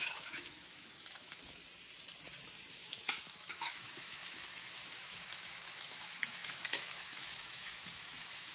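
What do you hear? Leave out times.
Pork belly sizzling on a grill pan over a portable butane stove.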